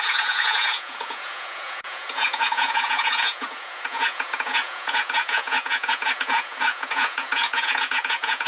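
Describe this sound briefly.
Hand file rasping along the edges of a fibreboard (MDF) plaque to round them over, in long runs of scraping strokes with a few short breaks.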